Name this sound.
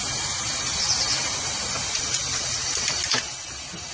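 compressed air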